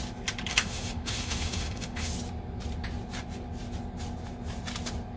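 A hand spreading and patting dry citrus powder over parchment paper on a metal baking sheet: soft, irregular rustling and brushing.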